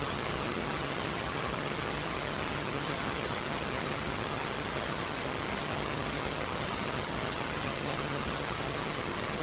Sound effects > Natural elements and explosions
Dam recording - 250607 06h49 Albi Pont du 22 aout 1944
Subject : Recording the Dam in Albi from the big bridge "Pont du 22 aout 1944" Date YMD : 2025 06 07 (Saturday). Early morning. Time = 06h49 ish Location : Albi 81000 Tarn Occitanie France. Hardware : Tascam FR-AV2, Rode NT5 with WS8 windshield. Had a pouch with the recorder, cables up my sleeve and mic in hand. Weather : Grey sky. Little to no wind, comfy temperature. Processing : Trimmed in Audacity. Other edits like filter, denoise etc… In the sound’s metadata. Notes : An early morning sound exploration trip. I heard a traffic light button a few days earlier and wanted to record it at a calmer time.
Outdoor, hand-held, Mono, white-noise, Tascam, WS8, City, Occitanie, Early-morning, urbain, NT5, Wind-cover, France, 2025, morning, FR-AV2, Rode, dam, Albi, Saturday, water, Early, Tarn, noise, Single-mic-mono, 81000, handheld